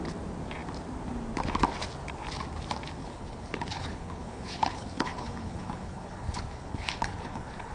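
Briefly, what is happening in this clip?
Handball rally: a series of sharp smacks as the small rubber ball is struck by hand and rebounds off the concrete wall, with sneakers scuffing on the asphalt, over a steady low background noise.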